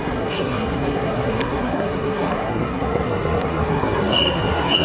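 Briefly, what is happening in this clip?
Steady urban traffic noise.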